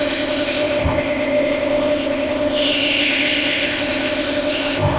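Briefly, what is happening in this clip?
Ship's hydraulic deck winch machinery humming steadily on two low tones.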